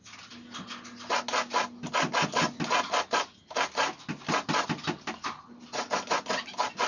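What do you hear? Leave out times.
A mature coconut half being grated by hand on a coconut grater stool (kudkuran).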